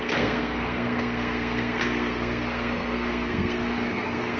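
Sharp metal clicks as parts are fitted by hand to a steel machine stand: the loudest about a third of a second in, a lighter one about two seconds in. A steady hum runs underneath.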